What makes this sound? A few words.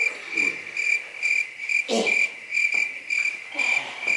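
cricket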